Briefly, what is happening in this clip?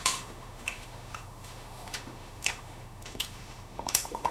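Close-miked eating of ice cream: bites into a wafer cone and chewing.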